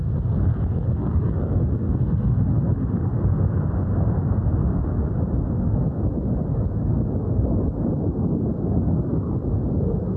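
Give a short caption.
F-15 Eagle's twin Pratt & Whitney F100 engines at full afterburner during a takeoff and steep climb-out: a loud, steady, deep rumble.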